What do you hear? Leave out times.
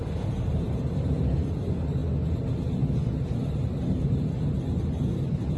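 S-Bahn train running along the track, heard from inside the carriage: a steady low rumble.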